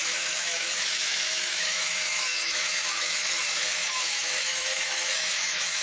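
Handheld electric power tool running continuously under load: a loud, even, hissing noise at a constant pitch with a faint hum beneath it.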